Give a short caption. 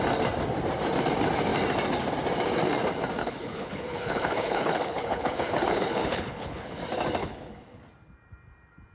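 Commuter train led by an EMD F40PH diesel locomotive approaching and passing close by. The diesel's low drone grows louder.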